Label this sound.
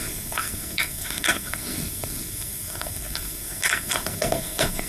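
clicks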